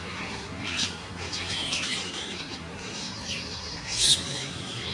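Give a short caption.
A flock of rose-ringed parakeets calling.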